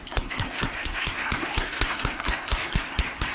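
Audience applauding in a lecture hall, many hands clapping at once and dying away near the end.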